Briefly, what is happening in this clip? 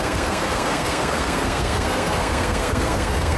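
Creek water rushing steadily over rocks.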